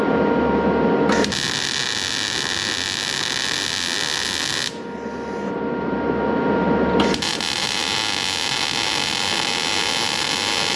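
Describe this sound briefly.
Electric arc welding: the arc crackles and hisses steadily in three long runs.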